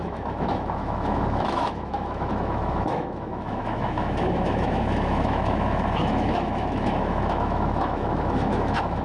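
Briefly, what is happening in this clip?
Tractor engine running steadily to drive an almost 30-year-old Klapi-Tuiko guillotine firewood processor.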